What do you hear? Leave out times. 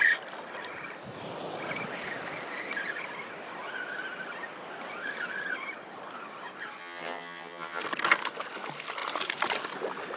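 Shallow surf water sloshing around a wading angler while a spinning reel is cranked, fighting a hooked fish. The sound is a steady wash of water noise.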